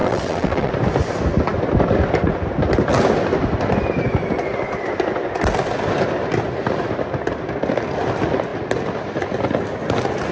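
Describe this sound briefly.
Many fireworks and firecrackers going off at once: a dense, continuous barrage of bangs and crackles.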